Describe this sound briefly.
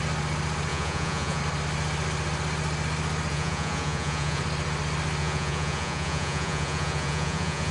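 Wood-Mizer LT15 band sawmill's engine idling steadily with a low, even hum.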